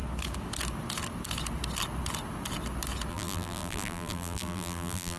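Small sharp clicks and rubbing of a 3D-printed plastic fin section being screwed onto a rocket body by hand, over a steady low outdoor rumble.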